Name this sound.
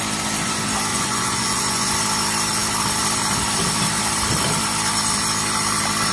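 motor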